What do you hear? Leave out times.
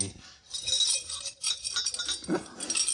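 Steel skewers and aluminium grill tubes clinking and rattling as they are handled and sorted, in a string of short metallic jingles.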